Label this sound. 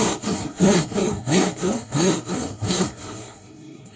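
bamboo mat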